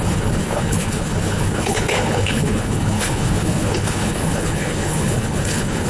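A metal spatula and fork set down on a frying pan: a short metallic clatter of several clicks about one and a half seconds in, then a few faint single clicks, over a low steady hum.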